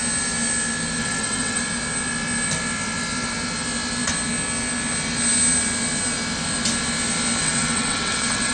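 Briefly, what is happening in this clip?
Standing steam locomotive No. 148 under steam.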